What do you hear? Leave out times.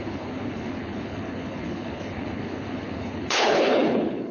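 Three gunshots at an indoor shooting range, each echoing briefly off the walls.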